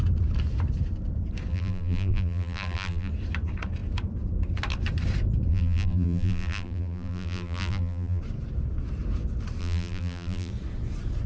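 Irregular clicks and light rattles of hands untying and handling rope lashings and small plastic and metal fittings on an aluminium sailboat mast, over a steady low rumble of wind on the microphone.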